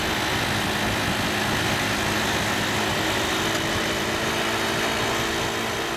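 Motorcycle engine running steadily at low speed under an even rush of wind.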